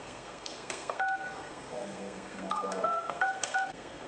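Push-button desk telephone being dialed: about five key presses, each a short two-tone keypad beep with a light click, the last few in quick succession.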